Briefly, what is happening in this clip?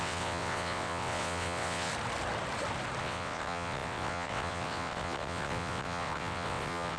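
Shallow river riffle rushing over rocks, a steady even rush of moving water.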